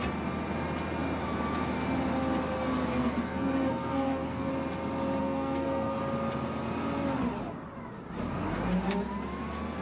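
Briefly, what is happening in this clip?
Diesel engine of heavy earthmoving machinery running.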